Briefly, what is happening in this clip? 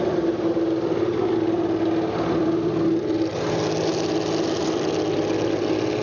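Formula 1 racing engines at high revs. A Ferrari F1 engine is blipped several times.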